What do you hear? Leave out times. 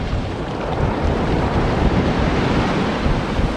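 Surf breaking and washing up the sand, with wind buffeting the microphone.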